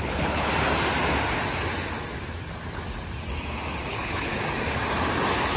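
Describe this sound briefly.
Small sea waves lapping and washing up on a sandy beach.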